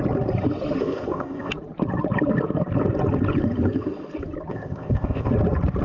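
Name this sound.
water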